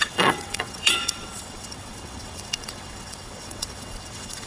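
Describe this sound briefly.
Steak knife and fork cutting through a thick ribeye steak on a ceramic plate: sharp clicks and scrapes of metal against the plate, some ringing briefly, coming in three spells of cutting.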